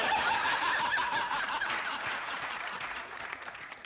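Studio audience laughing, with some clapping mixed in, dying away gradually.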